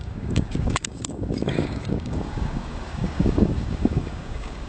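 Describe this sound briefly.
Clicks and knocks of a car door being opened and handled.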